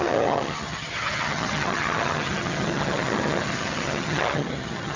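High-pressure washer jet spraying water against the steel body, hopper and chute of a concrete mixer truck: a steady hiss of spray that dips briefly twice as the jet moves.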